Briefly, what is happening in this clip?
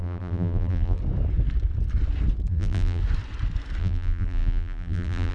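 Mountain bike being ridden over a dirt trail: tyre noise and a running clatter of knocks and rattles from the bike, with heavy wind buffeting the microphone.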